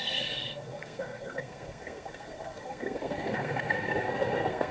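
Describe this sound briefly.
A scuba diver breathing underwater through an open-circuit regulator: a short high hiss from the demand valve on each inhale, and a longer rush of exhaust bubbles on each exhale.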